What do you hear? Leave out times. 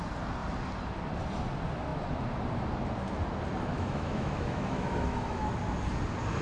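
City street traffic.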